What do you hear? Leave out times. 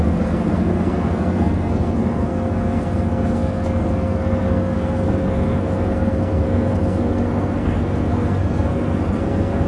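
Volvo B10M Citybus double-decker heard from inside on the upper deck while under way: its mid-mounted underfloor six-cylinder diesel runs steadily, with road and body noise. The engine pitch rises slowly throughout as the bus gathers speed.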